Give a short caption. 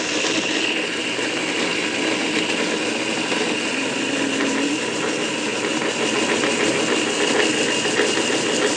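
Electric mixer-grinder running with a small stainless steel jar clamped on, grinding steadily with a motor whine.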